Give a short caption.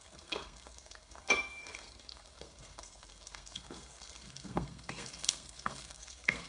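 Beaten eggs poured into hot oil in a nonstick frying pan, sizzling steadily as they fry. Occasional knocks sound over the sizzle.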